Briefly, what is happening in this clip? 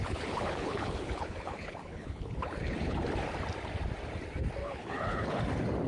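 Small waves washing in and running up a sandy beach in the shallows, with wind buffeting the microphone.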